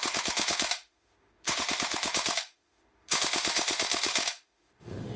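AK-pattern rifle firing on full auto: three bursts of about a second each, around ten shots a second, with short silent gaps between them.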